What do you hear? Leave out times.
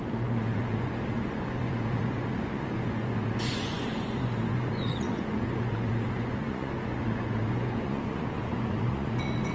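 A Kintetsu limited express train standing at a platform.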